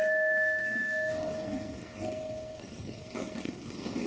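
A small altar bell (sanctus bell) rung once at the elevation of the cup, ringing out and slowly fading. Its higher tone dies away within about two seconds, while the lower one lingers for more than three.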